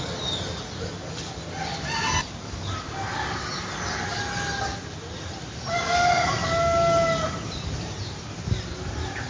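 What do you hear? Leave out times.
Roosters crowing several times, each crow a held, pitched call, with shorter high bird chirps in between.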